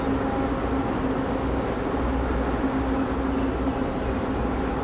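Steady hum and low rumble of a train standing at a station platform, with a constant hiss of background noise.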